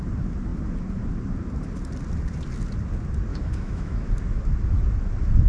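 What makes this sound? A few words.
wind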